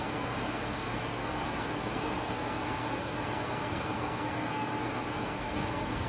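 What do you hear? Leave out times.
Steady mechanical hum of train fans and electrical equipment, holding several fixed tones at an even level.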